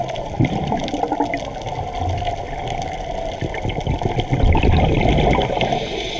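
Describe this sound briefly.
Scuba regulator exhaust bubbles heard underwater.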